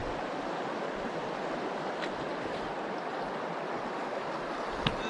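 A river flowing, a steady even rush of water, with one faint tick about four and a half seconds in.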